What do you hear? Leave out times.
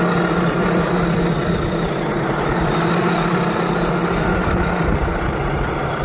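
Radio-controlled scale crawler pickup on a Boomracing Defender 110 chassis driving through sand, giving a steady engine-like hum.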